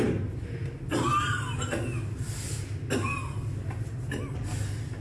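A young man coughing and straining several times, short separate bursts with a pitched groan among them, acted as a dying king. A steady low hum lies under it.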